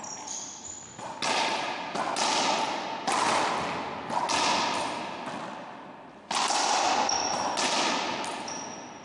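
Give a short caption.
Racquetball rally.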